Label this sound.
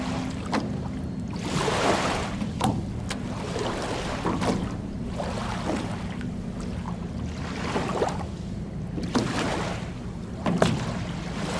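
lake waves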